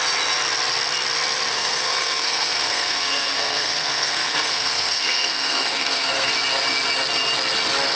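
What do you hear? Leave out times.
Electric angle grinder with a carbide disc running continuously while it grinds the bark and outer wood off a log round, a steady harsh grinding whose motor pitch wavers and dips slightly as the disc bears into the wood.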